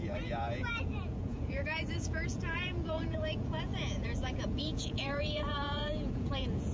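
Steady low road and engine rumble inside a moving car's cabin, with a young child's high-pitched vocalizing, wordless babble and squeals, coming and going over it.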